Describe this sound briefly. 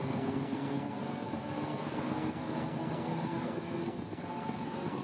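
ČD class 742 'Kocour' diesel locomotive's turbocharged six-cylinder engine working hard under load.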